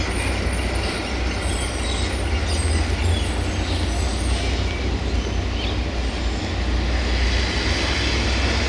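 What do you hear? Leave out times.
A dump truck's diesel engine running at a distance as the loaded truck drives along.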